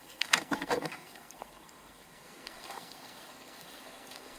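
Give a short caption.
Knife cutting into a large tandoor-roasted fish and the cooked flesh being pulled from the bones: scattered sharp clicks, snaps and crackles in short clusters, with quieter gaps between them.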